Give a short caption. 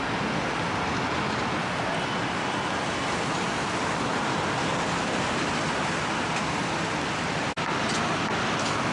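Steady city road traffic: a continuous wash of passing vehicles.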